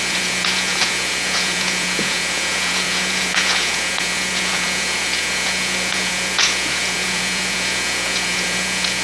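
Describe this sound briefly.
A steady low electrical hum.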